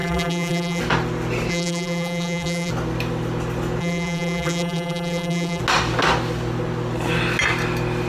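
Kitchenware handled on a counter: a light knock about half a second in, two louder knocks past the middle and a sharp clack soon after. A steady low hum runs underneath.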